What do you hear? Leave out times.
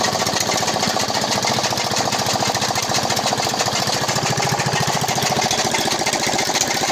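4 hp Swan single-cylinder diesel engine with a large flywheel running steadily at speed after starting, a fast, even knocking beat.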